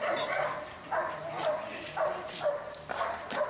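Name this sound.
dog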